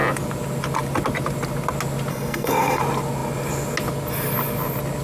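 Scattered light plastic clicks and taps as fingers press on the retaining clips of a Mazda CX-5's console USB hub and its plastic trim, with a steady low hum underneath.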